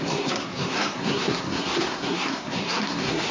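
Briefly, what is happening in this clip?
Large antique stationary engines running together in a shed, among them a T.W. Phillips engine from Butler with its flywheels spinning: a loud, dense clatter of sharp knocks at an uneven rhythm.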